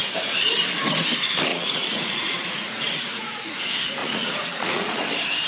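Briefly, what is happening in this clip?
Radio-controlled monster trucks racing on concrete: electric motors and gears whining, rising and falling with the throttle, with a few knocks as the trucks hit the ramps and land.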